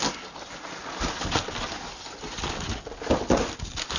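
Packaging rustling and crinkling in irregular bursts as a toy box is unpacked and emptied.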